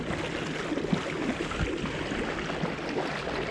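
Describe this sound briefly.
Steady wash and splash of water along the hull of a pedal-driven kayak moving across a calm lake.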